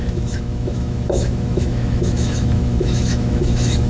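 Dry-erase marker scratching on a whiteboard in a series of short strokes as a word is written by hand, with a sharper tap about a second in, over a steady low hum.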